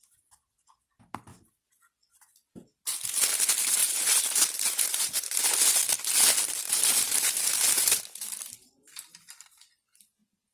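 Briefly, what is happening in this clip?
Hard plastic parts and stainless-wire blade inserts of a vegetable slicer set clicking and clacking as they are handled and fitted together.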